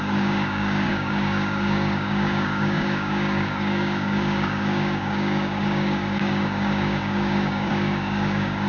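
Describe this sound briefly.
Hot-air rework station running at half airflow.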